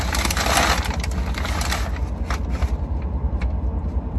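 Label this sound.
takeout bag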